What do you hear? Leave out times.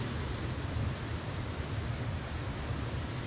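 Steady rushing of falling water, an even noise that holds throughout.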